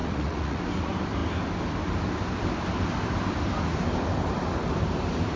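Montreal Metro train running on its rubber tyres, heard from inside the passenger car: a steady, loud rumble of the running train with no breaks.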